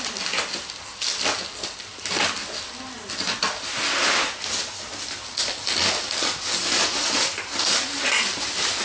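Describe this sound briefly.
Black plastic and bubble wrapping crinkling, rustling and tearing as a parcel is unwrapped by hand, in irregular bursts of rustle.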